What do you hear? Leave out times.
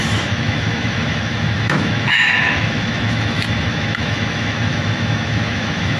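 Steady machinery hum with a low drone.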